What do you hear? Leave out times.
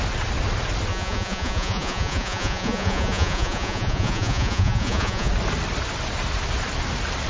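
Heavy rain drumming steadily on a motor grader's cab roof and windows, heard from inside the cab.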